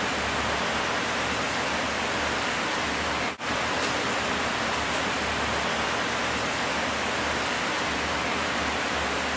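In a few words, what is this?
noise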